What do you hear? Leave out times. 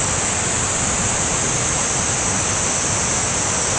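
Steady rush of a flowing river, with a constant high-pitched insect drone over it.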